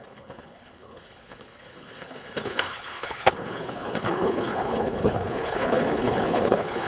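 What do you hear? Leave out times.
Skateboard wheels rolling on concrete, swelling as the board picks up speed. Sharp clacks of the board popping and landing come several times.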